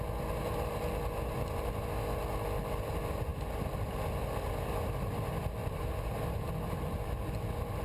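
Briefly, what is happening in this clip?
Motorcycle engine running steadily at cruising speed, heard from the rider's own bike, with heavy wind noise on the microphone behind the windscreen. The engine note drifts gently up and down with the road speed.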